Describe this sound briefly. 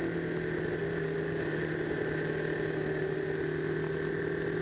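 Sport bike's engine pulling hard in third gear, with revs that rise and fall gently through the bends and never shift gear. A steady rush of wind noise runs underneath.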